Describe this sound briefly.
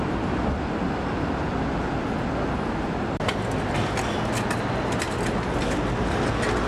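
Steady city street traffic: cars, taxis and buses running along a wide avenue.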